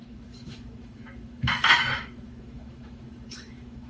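A plate and small glass bowl set down on a table, a brief clatter of dishes about halfway through in two quick knocks close together, over a faint steady hum.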